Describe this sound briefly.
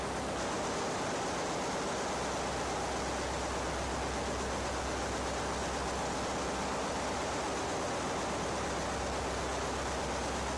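Loud, steady machinery din of a ship's engine room: running engines and auxiliary machinery make a constant dense noise over a deep low hum.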